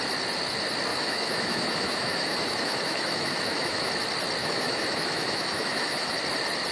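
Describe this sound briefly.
Steady insect chorus: a continuous high trill with fast, even pulsing above it.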